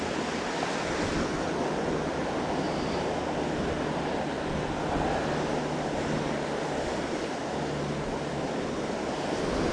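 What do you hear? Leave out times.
Ocean surf washing onto the beach with wind buffeting the microphone.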